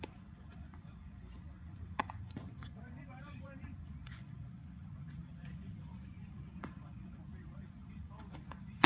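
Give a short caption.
Baseball pitches popping into catchers' leather mitts.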